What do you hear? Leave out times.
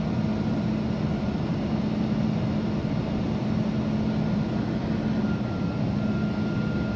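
Cummins ISL9 diesel engine of a Freightliner 108SD bucket truck running steadily, with a thin higher whine that comes and goes.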